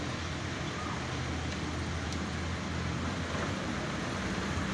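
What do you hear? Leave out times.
Air cooler fan motor, just rebuilt with a new bush and shaft, running steadily with a low mains hum. It is on a weak 2.5 µF capacitor instead of the usual 4 µF.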